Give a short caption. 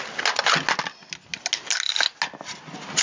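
Sig Sauer 516 rifle handled to clear a failure to feed: a run of sharp metallic clicks and clacks as the magazine comes out and the action is worked.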